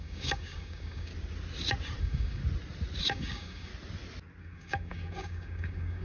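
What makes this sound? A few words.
chopping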